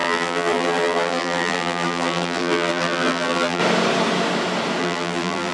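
A motor vehicle passing by, its engine and road noise swelling to a peak about two and a half seconds in, then slowly fading.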